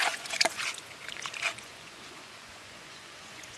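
A hand squishing raw prawns through a wet marinade of chilli powder, turmeric, salt and lemon juice in a steel bowl: irregular wet squelches and clicks for the first couple of seconds, then quieter, with a few sharp clicks near the end.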